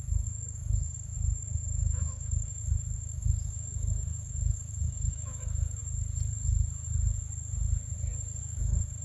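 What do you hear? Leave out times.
Forest ambience: a steady high-pitched insect call held on one tone throughout, over a low, fluttering rumble, with a few faint clicks.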